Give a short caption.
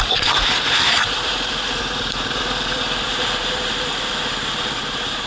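Enduro motorcycle engine running steadily at low revs while riding, heard through a helmet-mounted camera.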